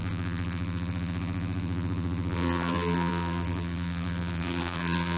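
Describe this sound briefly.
2022 Kawasaki Vulcan S's 649 cc parallel-twin engine idling steadily.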